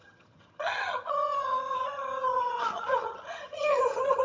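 A woman's high-pitched wordless wail, a long held note lasting about two seconds and sagging slightly, then a shorter wavering cry near the end, like playful mock crying.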